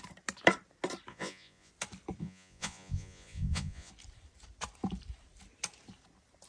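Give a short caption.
Steel knife tapping and scraping on a wooden cutting board as sliced garlic is pushed off into a glass cylinder.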